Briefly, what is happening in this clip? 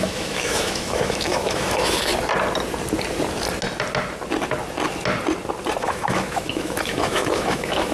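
People biting into and chewing sauce-glazed roast chicken legs.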